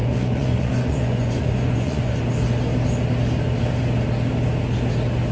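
Miller E2 furnace running steadily in cooling mode: a constant low hum under an even rush of air.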